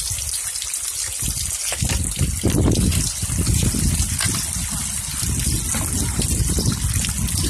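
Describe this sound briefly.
Water trickling and splashing into a gold sluice box.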